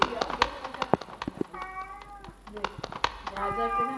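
Cat meowing: one drawn-out meow about two seconds in and another starting near the end, after a run of light clicks and taps in the first second and a half.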